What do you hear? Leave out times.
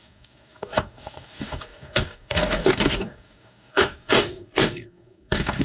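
Blue painter's tape peeled off a holster mold, and the vacuum-formed black plastic sheet handled and flexed.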